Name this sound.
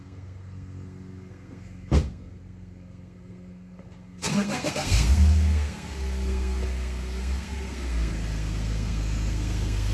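car engine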